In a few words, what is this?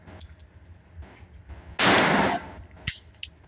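pistol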